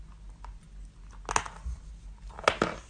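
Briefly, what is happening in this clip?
Chalk being chewed close to the microphone.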